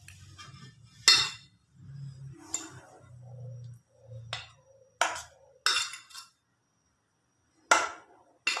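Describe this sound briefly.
A metal spoon clinking against a stainless-steel mixing bowl while it stirs and scoops thick fritter batter: about eight sharp clinks at uneven intervals.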